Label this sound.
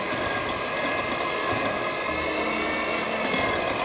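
hand mixer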